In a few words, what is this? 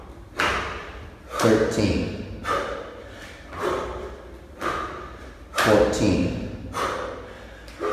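burpees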